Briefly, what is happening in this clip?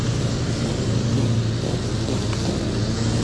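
Zero-turn lawn mower engine running steadily, a loud even hum.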